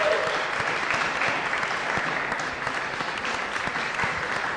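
Audience applause in a hall: many hands clapping together, easing off slightly toward the end. A brief steady tone fades out right at the start.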